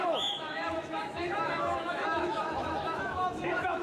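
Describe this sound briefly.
Several people's voices calling out and chattering over one another in an indoor arena.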